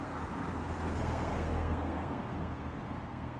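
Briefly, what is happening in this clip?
Road vehicles passing close by.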